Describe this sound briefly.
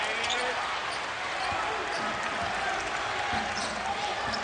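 A basketball being dribbled on a hardwood court over the steady noise of an arena crowd.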